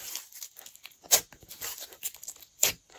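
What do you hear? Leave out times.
Glossy slime being squished, stretched and folded by hand, giving irregular sharp clicking pops and crackles.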